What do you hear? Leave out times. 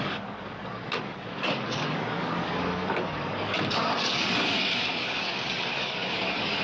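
1950s sedan engine running with steady road and engine noise.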